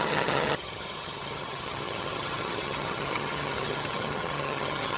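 Tractor with steel cage wheels working a flooded rice paddy: the diesel engine runs steadily while the cage wheels and rear puddling roller churn through the mud. The sound drops abruptly to a quieter, more distant run a little under a second in.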